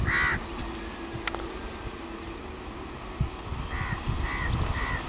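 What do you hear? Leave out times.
A crow cawing repeatedly.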